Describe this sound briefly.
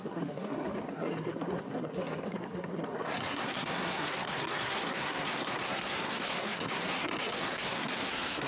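Wind rushing hard over the microphone from a moving train's slipstream, over the train's running noise, with a steady roar full of crackling buffets.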